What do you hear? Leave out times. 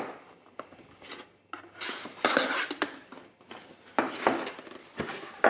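A cardboard box being handled and opened on a stone countertop: irregular knocks and scrapes as it is lifted, turned and set down, and its lid is opened.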